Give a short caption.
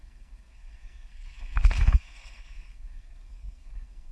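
Wind buffeting the microphone and a kayak paddle splashing in the sea, with a few loud splashes.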